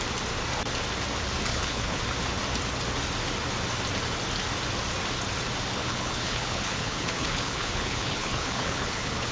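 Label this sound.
rain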